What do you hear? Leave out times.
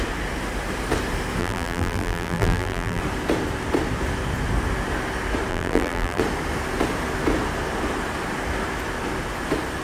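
GWR diesel multiple unit, a Class 150 coupled to a Class 143 Pacer, running into the platform with a low rumble and a steady whine.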